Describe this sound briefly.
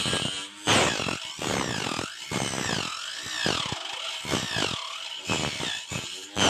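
Homemade circular saw driven by a 775 DC motor, running with a high whine whose pitch keeps dipping and recovering as the blade cuts into a wooden board.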